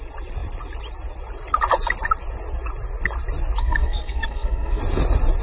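Steady high insect chirring with a low outdoor rumble, and a few soft splashes and clicks of water from about one and a half seconds in as elephants wade through the shallows.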